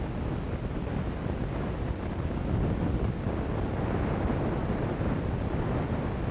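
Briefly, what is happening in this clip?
Steady rumbling background noise, strongest in the low end, with no distinct events.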